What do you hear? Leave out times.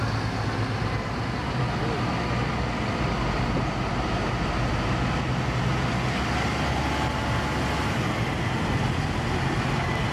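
Massey Ferguson tractors' diesel engines running steadily as the tractors drive past close by, one towing a ring roller and the next pulling a feed wagon.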